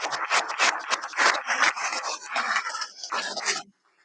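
Audience applauding, a dense patter of many hand claps that stops abruptly just before the end.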